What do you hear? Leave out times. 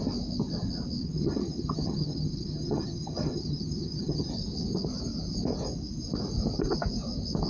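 A steady, high-pitched chorus of night insects trilling.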